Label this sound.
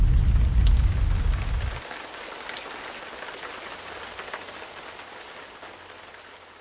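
rain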